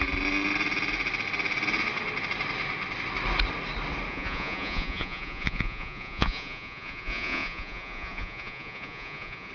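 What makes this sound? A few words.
dirt bike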